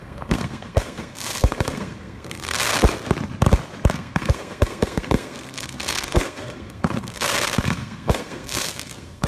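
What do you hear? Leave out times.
Aerial fireworks bursting overhead in quick succession: dozens of sharp bangs throughout, many coming in rapid clusters.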